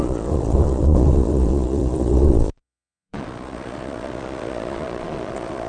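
Low rumbling noise that swells and then cuts off abruptly, followed by about half a second of dead silence and a quiet steady hiss with a faint hum. This is the gap between two songs, one track ending and the next starting.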